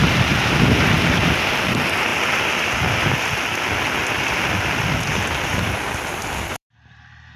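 Heavy rain pouring down, with drops hitting an umbrella held over the microphone. It cuts off suddenly about six and a half seconds in, leaving a faint outdoor hush.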